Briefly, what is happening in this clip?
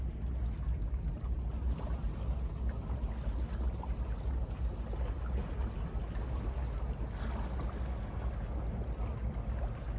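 Small waves lapping and trickling against a rocky shore, over a steady low rumble.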